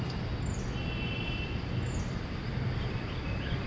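Steady outdoor background hum with small birds chirping faintly: a short high chirp repeating about every second and a half, and a brief trill of chirps about a second in.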